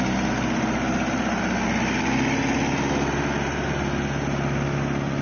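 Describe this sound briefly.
Mahindra Yuvo 585 DI 4WD tractor's four-cylinder diesel engine working under load, hauling a loaded trolley through deep paddy-field mud with its wheels churning.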